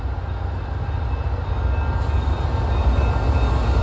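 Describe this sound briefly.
Canadian Pacific freight train passing close by, led by its diesel locomotives: a deep engine and wheel rumble that grows steadily louder as the units draw near.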